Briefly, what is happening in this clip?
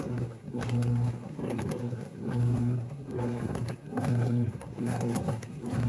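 Wanke Sally 5 kg semi-automatic washing machine agitating a load in soapy water on its heavy wash setting.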